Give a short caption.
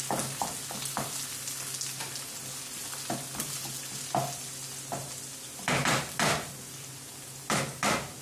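Diced carrots, green peppers and onion sizzling in a frying pan while a wooden spoon stirs them, with small clicks of the spoon.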